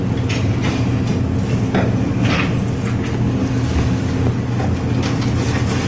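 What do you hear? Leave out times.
Scattered soft rustles and taps as a toddler rummages in a cardboard box of fruit snack pouches, over a steady low hum.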